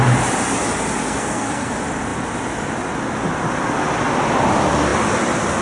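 Road traffic noise: a steady wash of passing cars on a nearby street, swelling a little and easing near the end.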